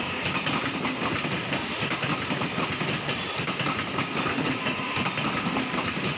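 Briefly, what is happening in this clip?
Indian Railways EMU local train passing close by at speed, its wheels and coaches clattering on the rails.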